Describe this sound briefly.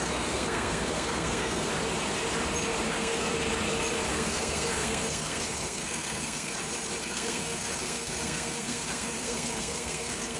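Henyue turret-rewind label slitting machine running: a steady mechanical hum with a constant tone. The label web feeds through the slitting knives and winds onto the rewind rolls.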